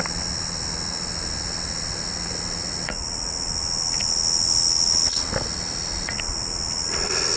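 A steady high-pitched chorus of insects, like crickets. A sharp click comes about two and a half seconds in, with a couple of softer ones later.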